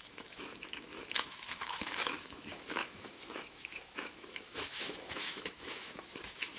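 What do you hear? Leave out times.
Close-miked eating of a sandwich: quiet biting and chewing with irregular crunches and wet mouth clicks, a few crunches louder than the rest.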